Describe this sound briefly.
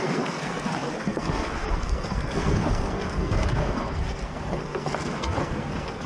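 Rushing water of a shallow river riffle around a kayak, with paddle strokes splashing now and then.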